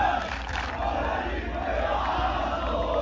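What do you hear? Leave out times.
Football supporters chanting together in a stadium stand, a large mostly male crowd shouting a rhythmic chant in unison.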